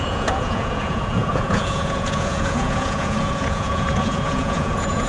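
Steady low rumble of street noise with a constant high-pitched hum over it, and a few faint clicks.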